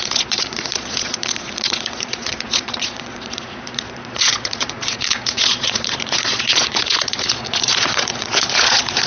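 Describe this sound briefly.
Foil wrapper of a Panini Revolution trading-card pack being crinkled and torn open by hand.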